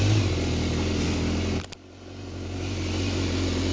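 BMW S1000R's inline-four engine idling steadily. The sound drops out sharply a little before halfway, then builds back up over about a second.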